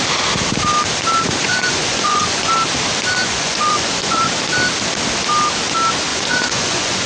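Nokia flip phone's keypad beeping as number keys are pressed one after another: about a dozen short single beeps, roughly two a second, the pitch stepping up a little from key to key in short runs, with faint clicks of the keys.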